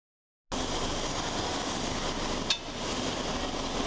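Mechanical shearing machine running with a loud, steady mechanical din. One sharp crack comes about two and a half seconds in.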